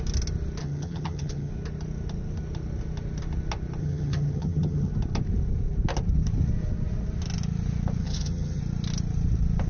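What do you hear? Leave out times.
Ratchet head of a half-inch-drive click torque wrench clicking in many short strokes as the top strut mount nuts are tightened to 24 foot-pounds, over a steady low rumble.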